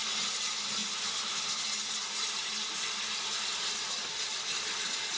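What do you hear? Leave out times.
BR Standard Class 9F 2-10-0 steam locomotive coming slowly into the platform, with a loud steady hiss of escaping steam.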